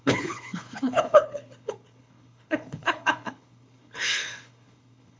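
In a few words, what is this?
laughter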